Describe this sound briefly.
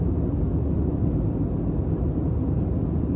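Steady cabin noise of an Airbus A320-200 in cruise flight: engine and airflow noise heard as an even low rumble.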